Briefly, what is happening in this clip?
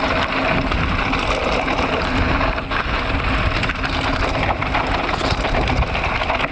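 Mountain bike rolling fast down a dry, loose dirt trail: a steady crunching and crackling of knobby tyres on dirt and small stones, with many small knocks and rattles from the bike over the bumps and wind buffeting the microphone.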